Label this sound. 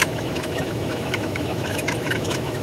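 screwdriver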